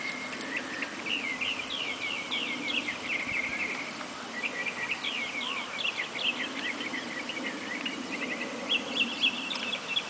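Birds chirping in three long runs of quick, short notes, over a faint steady low hum.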